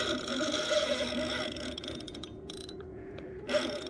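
Spinning reel's drag giving line to a running tarpon, a steady wavering mechanical whine; the drag is set loose. It eases off about halfway through and picks up briefly near the end.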